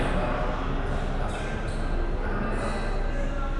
frankfurt/main, domstraße: museum für moderne kunst - the city, the country & me: museum of modern art
video during the exibition "franz west - where is my eight?"
the city, the country & me: september 27, 2013